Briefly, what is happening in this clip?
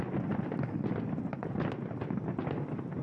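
A large aerial fireworks display: a dense, continuous barrage of shell bursts, bangs and crackles with no pause.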